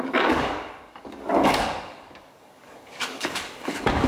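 Nissan Hardbody mini truck's door being opened by pulling a wire in place of its missing handle: two long metal scrapes, then a run of sharp clicks and knocks from the latch and door.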